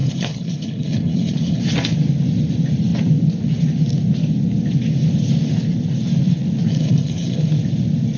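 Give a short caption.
Steady low hum of a meeting room picked up by open microphones, with a handful of short clicks and knocks from papers and objects being handled on the table while handouts are read.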